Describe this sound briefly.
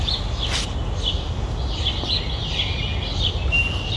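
Small songbirds chirping and calling over and over, many short notes, over a steady low background rumble.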